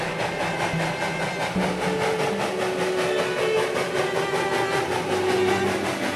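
Steam locomotive, a 2-8-0 Consolidation, running past with a rapid, even beat. Held cello notes that change pitch every second or two sound over it.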